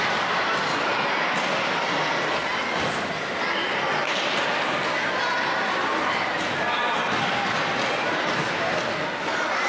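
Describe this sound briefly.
Indoor futsal game in an echoing gym: voices calling out.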